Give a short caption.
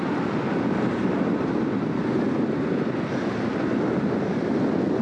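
Steady rushing wind noise on the microphone of a road bike travelling at about 45 km/h in a time-trial effort.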